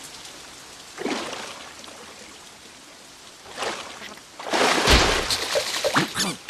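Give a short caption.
Steady rain falling.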